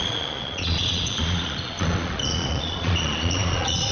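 Basketball game on a hardwood court: sneakers squeak on the floor in a string of short, high squeaks, overlapping one another, while the ball thuds as it is dribbled.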